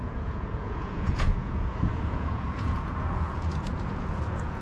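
Handling noise from a moving handheld camera over a steady low rumble, with two thumps about one and a half and two seconds in.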